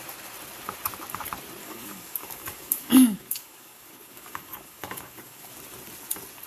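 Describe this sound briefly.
Longganisa sausages boiling in a shallow frying pan of water: steady bubbling with many scattered sharp pops and clicks.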